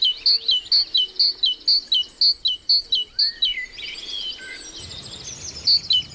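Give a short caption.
Several songbirds singing.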